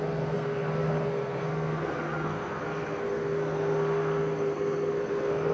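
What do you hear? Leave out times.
Steady drone of aircraft engines, a low hum under a higher held tone, with a faint high whistle over it for much of the time.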